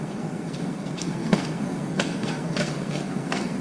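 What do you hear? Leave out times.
Chef's knife chopping through a mackerel and knocking on a plastic cutting board.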